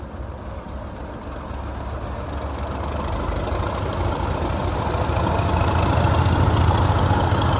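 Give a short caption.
Pair of BR green English Electric Class 37 diesel locomotives.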